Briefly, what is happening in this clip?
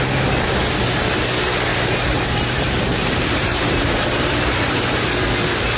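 Steady rushing noise of heavy rain and water spraying from tyres on a flooded road.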